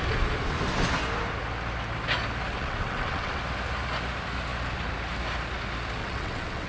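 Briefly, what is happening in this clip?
Union Pacific freight train of flatcars rolling past close by, its wheels clicking over the rail joints.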